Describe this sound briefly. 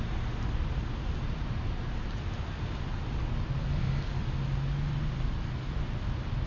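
Steady city street traffic: a continuous low rumble of passing vehicles.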